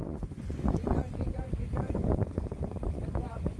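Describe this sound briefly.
Heavy wind buffeting a phone's microphone on a tandem bicycle freewheeling fast downhill.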